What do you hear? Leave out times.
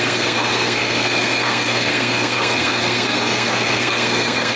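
Steady, unchanging hiss with a low hum underneath: constant room or appliance background noise.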